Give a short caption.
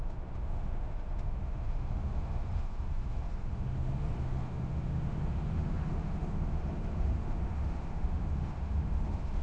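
Motorhome driving on the highway, heard from inside the cab: a steady low drone of engine and road noise.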